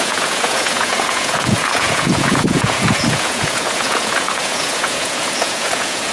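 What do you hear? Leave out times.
Steady rain falling on garden foliage, with scattered drips pattering throughout.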